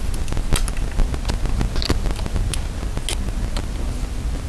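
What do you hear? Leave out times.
Light handling of a carbon-fibre drone frame and its aluminium camera plate: scattered small clicks and taps as the parts knock together and a hex driver works a screw.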